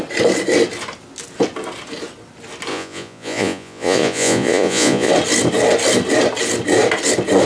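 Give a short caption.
Silky hand saw cutting through a small piece of wood with fast back-and-forth strokes, in several bouts with short pauses between them.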